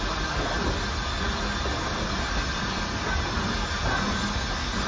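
0-4-0T saddle-tank steam locomotive running with its coaches: a steady rumble and hiss with rail clatter.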